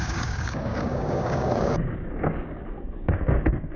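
Skateboard wheels rolling on tarmac, with a quick run of sharp wooden clacks a little over three seconds in as the board pops and hits the ground during a trick.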